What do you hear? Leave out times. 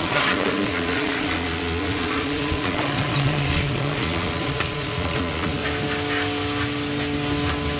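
A motor running steadily, a constant hum with a hiss over it.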